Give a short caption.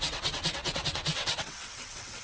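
Bristle detailing brush scrubbing foamed cleaner on a car's plastic dashboard.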